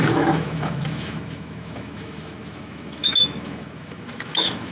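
White plastic ice bin being handled and lifted out of a freezer, full of ice cubes: a faint shuffle, then two short sharp clinks with a brief ring, about three and four and a half seconds in, the second the louder.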